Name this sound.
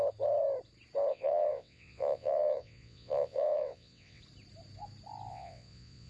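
dove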